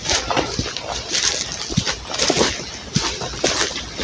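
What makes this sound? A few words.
footsteps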